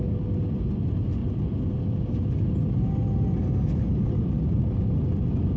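Steady cabin noise inside an Airbus A320 on approach: a dense, even drone of engines and air rushing past the airframe, with a faint steady tone running through it.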